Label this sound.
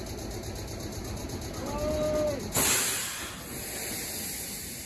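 train air release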